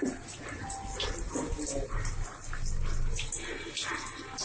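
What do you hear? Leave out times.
Besan-battered green chillies frying in hot oil in a kadhai: faint sizzling with a steady scatter of small crackles and pops.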